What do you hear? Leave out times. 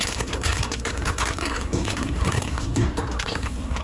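Plastic inner bag of dry fish fry breading mix crinkling and rustling as the mix is shaken out into a stainless steel pot.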